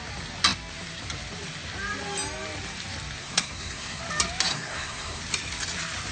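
Metal spatula stir-frying vegetables in a wok, with sharp clinks and scrapes against the pan over a steady sizzle of the food cooking in oyster sauce.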